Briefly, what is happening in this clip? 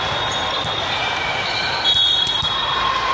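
Indoor volleyball hall: irregular dull thumps of volleyballs being struck and bouncing, with short high squeaks over a steady hubbub of the hall.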